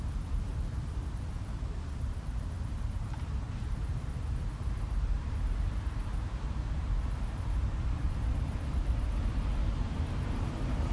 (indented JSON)
{
  "title": "Friedhof der Sophiengemeinde, Ackerstraße, Mitte, Berlin, Deutschland - Ackerstraße, Berlin - Cemetary at night",
  "date": "2007-09-23 22:30:00",
  "description": "Ackerstraße, Berlin - Cemetary at night. Crickets, passers-by, qiet traffic, wind in the trees, distant tram.\n[I used an MD recorder with binaural microphones Soundman OKM II AVPOP A3]",
  "latitude": "52.53",
  "longitude": "13.39",
  "altitude": "40",
  "timezone": "Europe/Berlin"
}